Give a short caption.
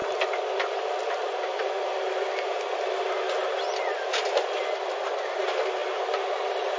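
Diesel engine of heavy construction machinery running steadily, with a few sharp knocks standing out over it.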